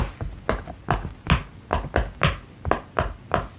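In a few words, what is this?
pop-it toy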